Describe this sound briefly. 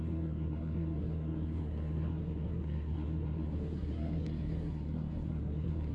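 Suzuki Hayabusa's inline-four engine running steadily at low revs while the bike rolls slowly.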